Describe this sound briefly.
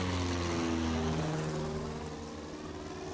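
Darter 100 light propeller aircraft flying past.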